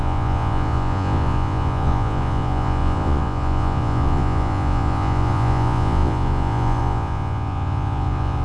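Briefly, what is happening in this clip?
Royal Enfield Himalayan's single-cylinder engine running steadily on the move, a constant motorcycle engine note with road and wind noise.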